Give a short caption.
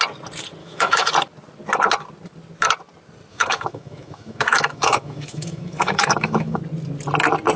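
Metal hand tools (pliers, chisels and screwdrivers) clinking and rattling against a painted metal tool rack and wooden panels as they are slotted in one by one: a long string of short clinks.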